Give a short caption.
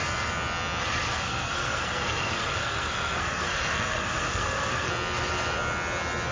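Electric hair clippers buzzing steadily as they shave a man's head down close, passing back over the scalp to catch leftover patches of hair.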